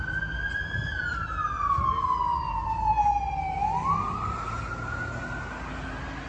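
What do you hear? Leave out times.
Emergency-vehicle siren wailing.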